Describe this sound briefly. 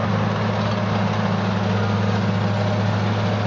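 Stump grinder running under load, its engine droning steadily while the toothed cutting wheel grinds into a tree stump, with a high whine that sags and recovers several times.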